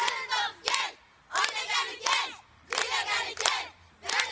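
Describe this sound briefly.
A group of children chanting together in short shouted phrases with brief pauses between them, clapping their hands along with the chant.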